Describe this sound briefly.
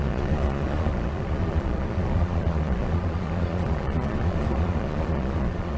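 Walt Disney World monorail running, heard from inside the front car.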